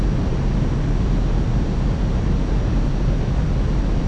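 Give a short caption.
Steady, deep rush of airflow buffeting the microphone of a camera mounted outside a glider in flight.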